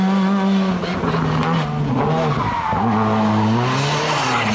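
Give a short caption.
Škoda Fabia R5 rally car's 1.6-litre turbocharged four-cylinder engine revving up and dropping again and again as it is flung through tight turns, with tyres squealing and skidding on the tarmac at times.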